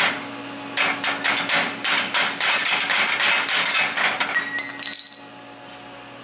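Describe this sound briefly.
Cut-out pieces being knocked free of a freshly plasma-cut steel plate: a rapid series of sharp metal knocks and clanks.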